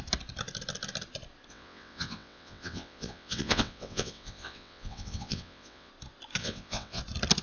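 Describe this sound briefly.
Typing on a membrane computer keyboard.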